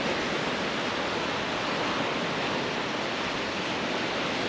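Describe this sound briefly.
Sea surf breaking on a beach.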